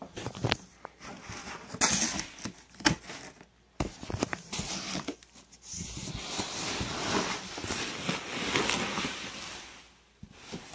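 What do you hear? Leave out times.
Bubble wrap and plastic packing crinkling and rustling as hands pull it out of a cardboard box, in uneven handfuls with brief pauses.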